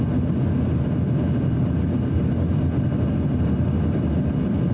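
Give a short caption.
Steady cabin noise of an Embraer twin-turbofan regional jet in flight: a continuous engine drone and airflow rush, with a faint steady whine above it.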